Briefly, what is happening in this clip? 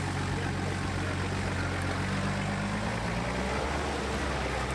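Off-road 4x4 engines working at low speed under load while climbing, the engine note rising and falling with the throttle.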